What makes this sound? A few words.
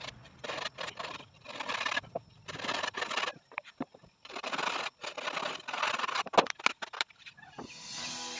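handsaw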